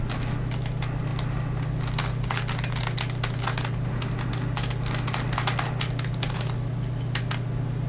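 Redi Cube twisty puzzle being turned by hand: its plastic corner pieces click and clack in quick, irregular runs as the corners are rotated. A steady low hum runs underneath.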